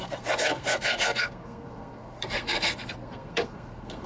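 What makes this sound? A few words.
knife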